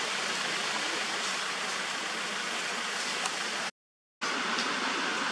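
Steady, even hiss of outdoor background noise. About three and a half seconds in it drops to complete silence for about half a second, then resumes.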